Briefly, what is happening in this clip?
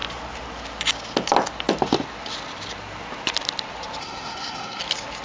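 Clattering and rattling of objects being handled on a workbench.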